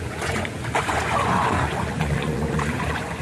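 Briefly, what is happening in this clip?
Water sloshing and splashing irregularly as people wade through a shallow stream.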